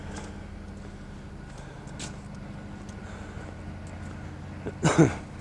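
A man's short laugh near the end, over a steady low hum with a few faint clicks.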